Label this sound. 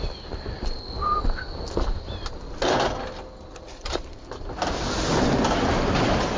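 garage door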